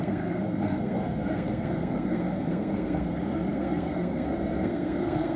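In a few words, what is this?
race cars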